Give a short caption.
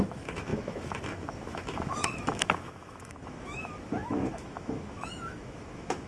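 Very young kittens mewing.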